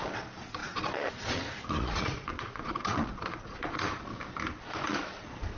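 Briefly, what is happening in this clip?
Hands working solid copper building wire and a twist-on wire nut at a plastic electrical box: irregular clicks, scrapes and rustles as the conductors are twisted, bent and lined up in the box.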